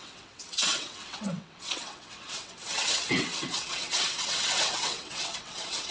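Crinkly gift wrapping being rustled and peeled open by hand, in a dense run of small crackles from about halfway through. A single sharp tap a little over half a second in is the loudest sound.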